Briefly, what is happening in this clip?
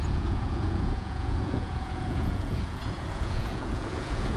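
Road noise from travelling right beside a large goods truck.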